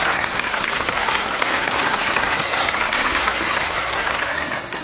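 Banquet guests applauding: many hands clapping steadily, dying away near the end.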